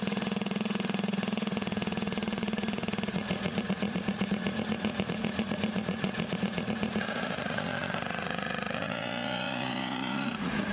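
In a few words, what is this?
ATV engine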